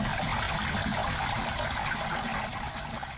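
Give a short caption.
Water running steadily through a hydroponic system of PVC pipes.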